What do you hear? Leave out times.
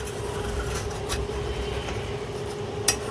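Spoon stirring and scraping through a thick curry sauce in an aluminium frying pan as it simmers.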